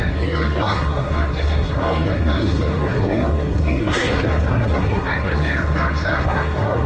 Brands Hatch Circuits Ltd, Brands Hatch Road, Fawkham, Longfield, United Kingdom - World Superbikes 2000 ... Superpole (cont) ...
World Superbikes 2000 ... Superpole (contd) ... one point stereo mic to minidisk ...